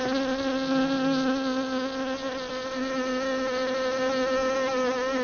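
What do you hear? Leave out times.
Honeybees buzzing: a steady, slightly wavering hum.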